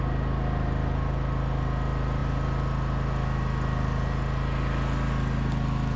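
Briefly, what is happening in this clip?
Engine of a ride-on mower running steadily at speed.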